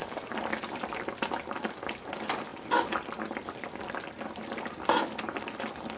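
Butterfish curry gravy still bubbling in a frying pan just after the stove is turned off: a steady crackle of small popping bubbles. A spoon ladles gravy over the fish, with two louder knocks a couple of seconds apart.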